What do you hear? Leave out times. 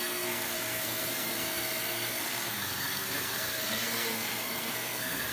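Bagless upright vacuum cleaner running steadily as it is pushed back and forth over an area rug, its hum shifting slightly with the strokes.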